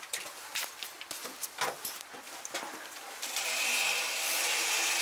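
A few scattered clicks and knocks, then about three and a half seconds in a cordless drill starts boring upward into the steel bus frame: a steady grinding cut with a high whine. The drill is run slowly under heavy pressure, so the bit cuts the steel rather than overheating.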